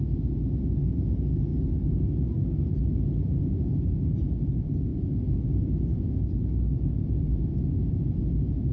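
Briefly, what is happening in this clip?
Steady cabin rumble of an Airbus A320-family airliner in descent, heard from a window seat: engine and airflow noise, deep and even.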